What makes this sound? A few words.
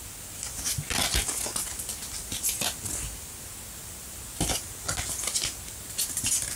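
photocards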